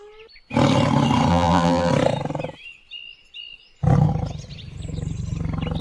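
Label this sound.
lion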